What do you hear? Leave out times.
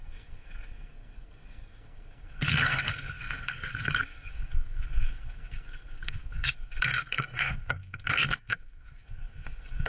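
Mountain bike ridden fast over rock and dirt trail: the bike rattles.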